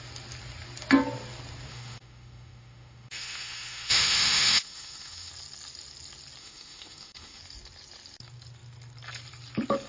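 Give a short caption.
Food frying and sizzling in a stainless steel pot, with a spoon stirring and knocking against the pot a few times.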